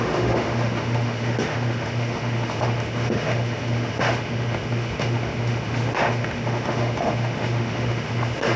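Thick cream carbonara sauce being stirred with a spoon as it simmers in a pan, with about five sharp clicks of the spoon knocking the pan. A steady low hum runs underneath.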